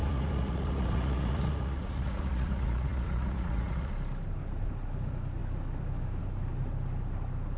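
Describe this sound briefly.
A few scattered knocks and rustles of handling on a boat.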